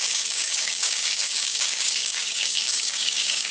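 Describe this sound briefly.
Chopped garlic sizzling steadily in hot olive oil in a nonstick wok.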